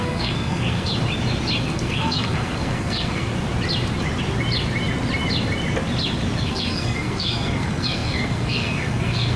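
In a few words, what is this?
bird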